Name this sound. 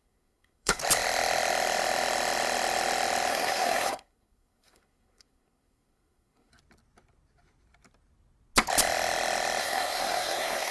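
air compressor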